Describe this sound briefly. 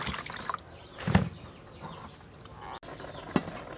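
Water splashing and trickling as wet vegetables are handled in a plastic colander, in irregular bursts.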